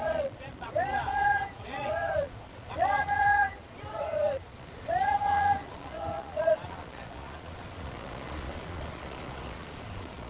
Fishermen pushing boat in Sri Lankan beach
A small group of fishermen were pushing a boat into the sea from the Weligama beach in Sri Lanka. They were almost chanting in unison for mental coordination.
fishermen, field-recording, waves, weligama, sri-lanka, sea, indian-ocean, boat